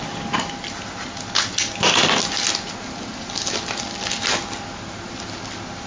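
Crinkling of a Panini Playbook football card pack's foil wrapper as hands pull the cards out. It comes in a few short bursts, the loudest about one and a half seconds in.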